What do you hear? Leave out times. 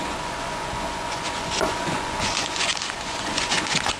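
Light, scattered crinkling and clicking of a duct-taped plastic Ziploc bag and its contents being handled.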